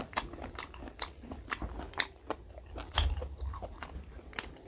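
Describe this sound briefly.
Close-miked eating of spicy pork curry and rice by hand: biting and chewing pork.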